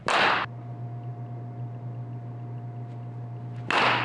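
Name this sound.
baseball bat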